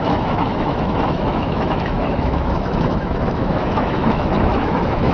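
Bobsled roller coaster cars running fast down their curved trough, heard from on board: a steady, loud rumble and rattle of the wheels on the track.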